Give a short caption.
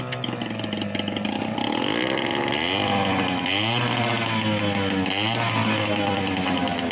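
Small outboard motors on racing powerboats running hard, their pitch sweeping up and down again and again as the boats speed across the water and past.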